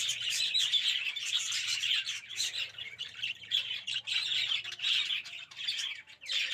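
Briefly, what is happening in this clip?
A flock of budgerigars chirping and chattering continuously, many birds calling over one another at once.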